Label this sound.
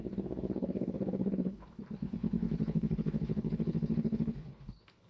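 motorcycle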